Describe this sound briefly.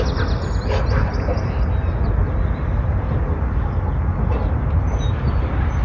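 Outdoor pond ambience: a steady low rumble of wind on the microphone.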